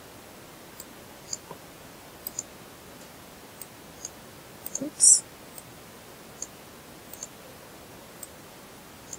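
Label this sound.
computer mouse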